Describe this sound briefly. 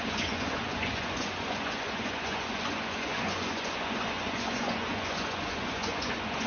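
Steady light rain falling on leafy foliage, an even hiss with many small, scattered drop ticks.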